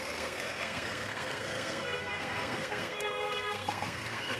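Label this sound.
vehicle horn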